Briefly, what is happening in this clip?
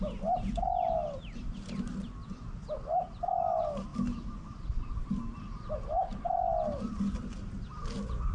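Spotted dove cooing.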